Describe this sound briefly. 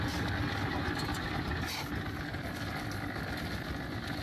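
Engine-driven portable drum concrete mixer running steadily, its rotating drum churning wet concrete.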